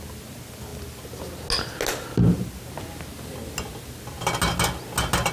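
Glass test tubes clinking as they are handled in a plastic rack: a few sharp clinks and a dull knock about one and a half seconds in, then a quick run of clinks near the end.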